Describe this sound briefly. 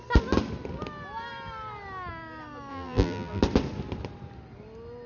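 Aerial fireworks going off.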